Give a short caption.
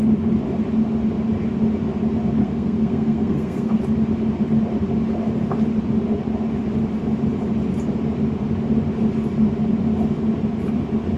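A steady low mechanical hum, with faint, irregular taps of a knife on a wooden cutting board as a tomato is sliced.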